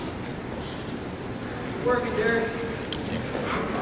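A voice calls out briefly about two seconds in, over a steady background hubbub of people in a hall during a grappling match.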